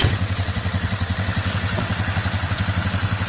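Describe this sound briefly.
Snowcat's diesel engine running with a steady low rumble.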